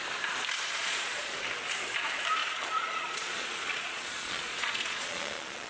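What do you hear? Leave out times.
Ice hockey game in a rink: a steady wash of skates scraping the ice, with scattered sharp clacks of sticks and puck and faint shouting voices.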